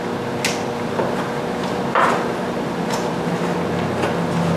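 Scattered metal clicks and clinks of a T-handle wrench turning the bar nuts on a Stihl chainsaw's side cover, about four, with the loudest about two seconds in. A faint steady hum lies beneath.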